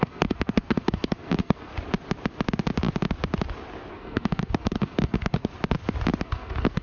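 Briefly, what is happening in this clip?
Aerial fireworks display.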